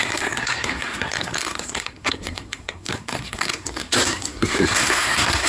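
Clear plastic bags holding model-kit sprues crinkling as they are handled and rummaged through in the kit box, in irregular crackles that ease off in the middle.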